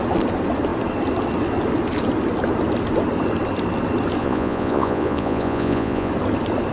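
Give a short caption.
Night-time ambience of steadily running, gurgling water, with insects chirping in a regular high pulse and scattered sharp clicks like water drips.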